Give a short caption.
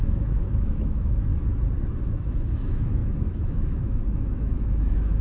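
Steady low road and engine rumble inside the cabin of a moving vehicle.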